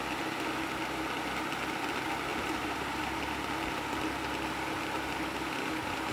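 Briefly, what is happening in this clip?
Steady rush of a shallow stream flowing over rocks, with a faint steady hum underneath.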